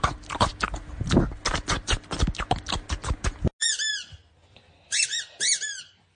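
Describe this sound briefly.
A small dog licking and lapping at a squeeze-tube treat: a fast run of wet smacking clicks.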